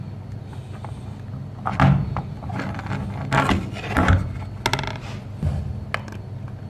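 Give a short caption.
Handling noise from wooden ice-cream sticks and a hot glue gun on a tabletop.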